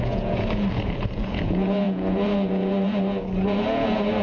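Off-road race car's engine heard from inside the cabin while driving hard, its revs rising and falling in the first moments, then held at a steady pitch from a little over a second in.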